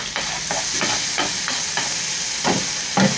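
Red chilli powder and bhaji sizzling in foaming fat on a hot flat iron pan, with a steady hiss. A spatula stirs and spreads them, its strokes scraping and tapping on the pan about a dozen times; the loudest comes about three seconds in.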